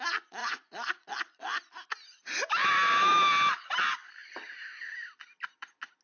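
A person laughing in quick breathy bursts, about four a second, then a loud shriek lasting about a second, starting roughly two seconds in.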